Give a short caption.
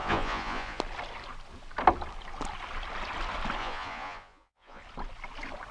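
Kayak paddling: the paddle blades dip and splash in a steady stroke rhythm, with water running off them and occasional sharp knocks.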